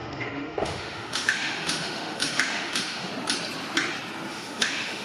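A series of sharp taps or clicks, roughly two a second, starting about a second in, over steady background noise.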